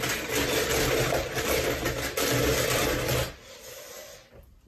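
Die-cast toy cars clattering and rattling against one another as a hand stirs them around in a bowl. The rattling stops about three and a half seconds in.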